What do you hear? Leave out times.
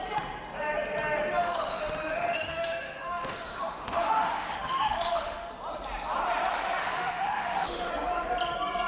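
Basketball game sounds in a large gymnasium: a ball dribbled and bounced on the hardwood court, with voices around the court, all echoing in the hall.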